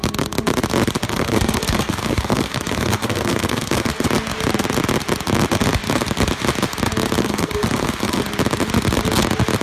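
Fireworks crackling and popping in a dense, rapid, unbroken barrage of sharp reports, many each second.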